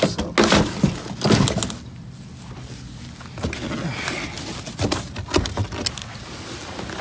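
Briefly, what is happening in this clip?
Clatter of gear being handled and set down.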